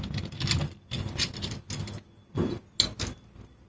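Clicks and rattles of a washing-machine motor's capacitor being unplugged and taken out: metal spade terminals and plastic knocking and scraping by hand. The sharpest click comes about three seconds in.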